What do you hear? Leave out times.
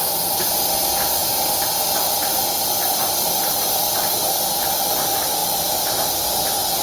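Tilley AL10 paraffin pressure lamp burning with its mantle lit, its burner giving a steady hiss.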